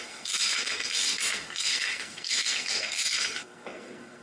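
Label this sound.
ratchet wrench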